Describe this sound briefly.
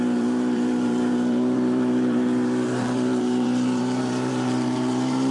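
Portable fire pump engine held at full throttle, pumping water through the attack hoses.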